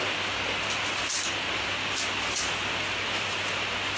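A few short, light clicks from florist's snips and leaves being handled, the loudest about a second in, over a faint steady hum.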